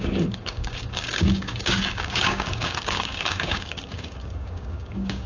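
Foil wrapper of a Panini Prizm trading-card pack crinkling as it is torn open and pulled off the cards: a dense run of crackles that dies down about four seconds in.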